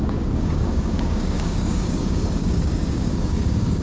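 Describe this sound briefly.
Steady rushing and bubbling of water in a plastic tub, churned into froth by air hoses for aeration, over a low steady drone.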